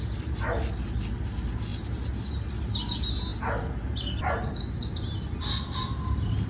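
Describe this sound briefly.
Birds chirping and calling again and again over a steady low rumble of outdoor ambience.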